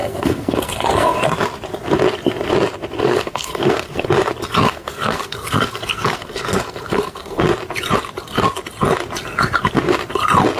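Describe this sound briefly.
Hard ice cubes frozen with pomegranate being bitten and crunched between the teeth.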